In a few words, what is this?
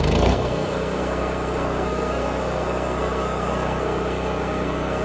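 generator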